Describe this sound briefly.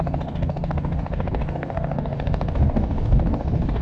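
Robinson light helicopter in flight on a slow, steep approach, its rotor and engine running steadily.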